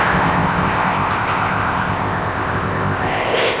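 Steady urban background rumble of distant traffic, with no distinct events, growing a little brighter near the end.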